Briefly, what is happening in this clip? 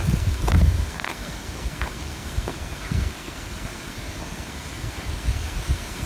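Footsteps on a pavement strewn with dry leaves and shed bark.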